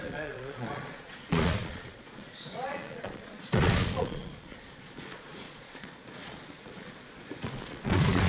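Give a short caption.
Judoka being thrown and breakfalling onto the tatami mats.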